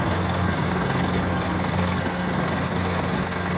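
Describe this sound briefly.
Komatsu hydraulic mining excavator's diesel engine running with a steady, unchanging drone.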